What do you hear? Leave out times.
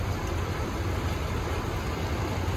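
Vintage farm tractor engines idling: a steady, low, even drone with no revving.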